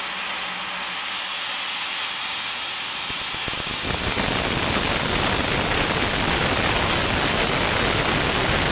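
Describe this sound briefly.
BR Standard Class 4 2-6-0 steam locomotive hissing steam while standing.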